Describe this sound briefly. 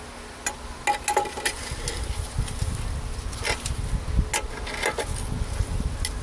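Adjustable wrench clinking against the nut on a rusty disc harrow gang bolt as it is worked tight.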